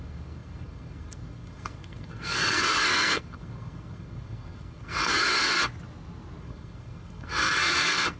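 A person blowing out vapor from an e-cigarette in three long exhales, each about a second long and spaced roughly two and a half seconds apart.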